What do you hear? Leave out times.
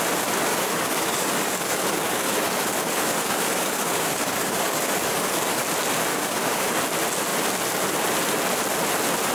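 Steady rain falling: an even hiss, strongest in the high range, with faint ticks of single drops here and there.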